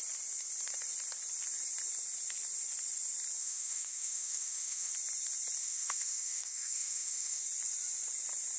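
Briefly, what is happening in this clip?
A steady, high-pitched chorus of insects.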